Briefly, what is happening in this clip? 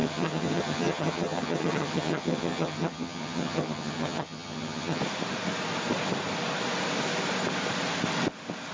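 KiHa 48 diesel railcar under way, heard from inside: the diesel engine running and the wheels rolling on the rails, with many short clicks and knocks throughout.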